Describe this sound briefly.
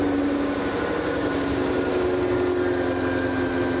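Cammed Ford Shelby GT500's supercharged V8 idling steadily just after start-up.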